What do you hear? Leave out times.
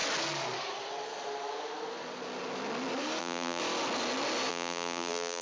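Single-turbo LS1 V8 drag ute revving hard through a burnout.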